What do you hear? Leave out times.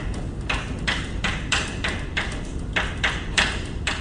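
Chalk writing on a blackboard: an irregular run of short chalk taps and scrapes as symbols are written.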